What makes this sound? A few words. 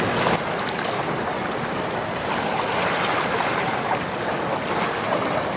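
wind and water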